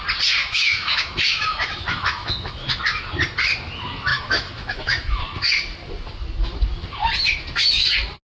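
Macaque squealing: a rapid string of short, high-pitched calls, loudest about half a second in and again near the end, then cutting off suddenly.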